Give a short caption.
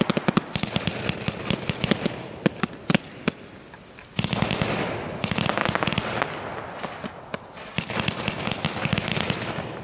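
A 75-shot, 500-gram firework repeater cake firing.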